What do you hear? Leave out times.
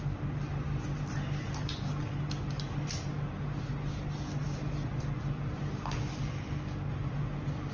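A steady low hum runs underneath.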